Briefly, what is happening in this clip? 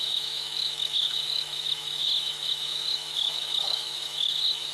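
Insects chirping in a continuous high-pitched trill.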